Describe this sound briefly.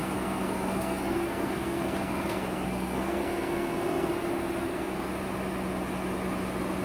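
JCB 3DX Super backhoe loader's diesel engine running steadily with a constant hum, and a higher whine that comes and goes.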